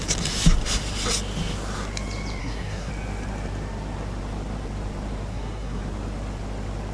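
A short burst of rustling and crackling with one sharp knock about half a second in, then faint falling whistling cries, over a steady low hum.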